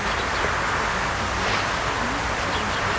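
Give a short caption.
Rural outdoor ambience with faint bird chirps over a steady background hiss.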